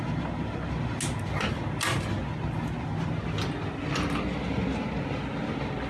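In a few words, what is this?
ambient hum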